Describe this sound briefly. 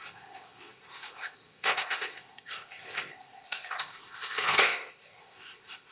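Pastry brush rubbing oil over a crisp roasted papad in soft repeated strokes, with the brittle papad scraping against a plate.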